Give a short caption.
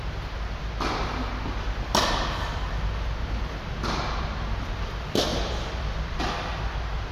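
Tennis balls struck by rackets and bouncing on the court in a doubles rally.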